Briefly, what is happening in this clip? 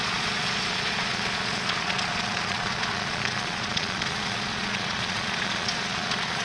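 Burning timber wreckage of a large building.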